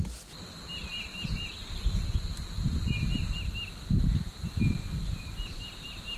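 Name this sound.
songbird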